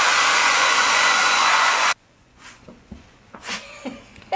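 Handheld hair dryer blowing steadily while drying a wet dog's fur, switched off abruptly about two seconds in. A few faint, brief sounds follow.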